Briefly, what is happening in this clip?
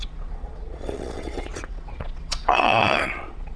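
A person slurping and gulping hot and sour noodle broth from a paper bowl.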